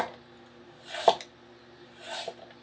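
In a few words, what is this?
knife chopping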